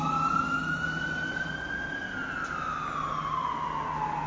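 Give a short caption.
A fire truck's diesel engine rumbling as it pulls away.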